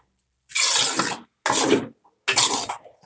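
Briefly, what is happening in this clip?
Metal ladle scraping and stirring through a thick fry in a large metal wok, in short irregular scrapes with brief gaps between them.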